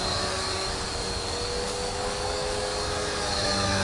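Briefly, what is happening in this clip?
Electric Align T-Rex 450 Pro RC helicopter flying at a distance: a steady whine from its motor and rotor, its pitch wavering slightly as it manoeuvres, over a low hum.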